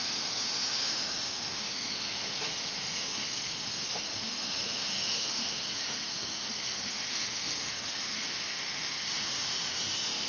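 CO2 laser engraving and cutting machine working on paper card: a steady airy hiss, strongest in the high range, from the air blowing through the laser head's nozzle and the machine's fans, with faint short whirs as the head moves.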